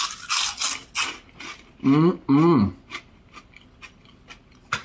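A crispy pork rind crunched between the teeth: four loud crunches in the first second or so. Then comes a short two-note hum from the eater with his mouth closed, then softer chewing crunches about three a second, with a sharp click near the end.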